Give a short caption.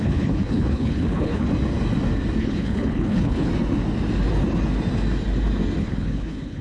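Loaded freight-train flatcars rolling past, a steady rumble of steel wheels on rail.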